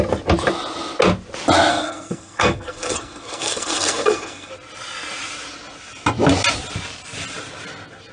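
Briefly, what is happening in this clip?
Campervan overhead locker door being handled onto its frame: wooden knocks and rubbing as the panel is pushed and shifted into place. There are several sharp knocks.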